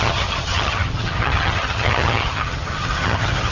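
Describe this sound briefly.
Wind rushing over the helmet camera's microphone at skiing speed. Over it, skis carve and scrape on packed groomed snow.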